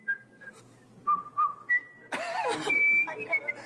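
A man whistling a simple carousel tune in short held notes that step down in pitch and back up. A louder burst of voice breaks in just past the middle.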